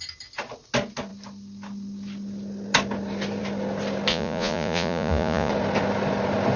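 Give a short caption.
Minced garlic frying in a little oil in a wok.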